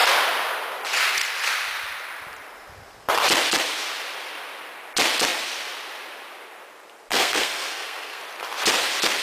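Gunshots from a firearm at a target range, fired singly a couple of seconds apart and then as a quick string of about three near the end. Each shot has a long echoing tail that dies away before the next.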